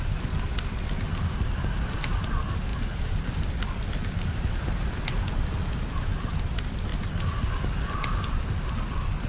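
Wood fire burning in a stone fire pit, crackling with scattered sharp pops, over a steady low rumble of blizzard wind.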